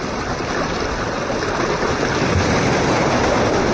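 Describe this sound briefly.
Ocean surf: waves washing in and breaking.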